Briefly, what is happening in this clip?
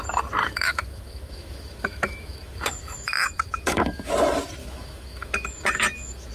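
Herbal tea poured from a glass teapot into glass tumblers in a few short pours.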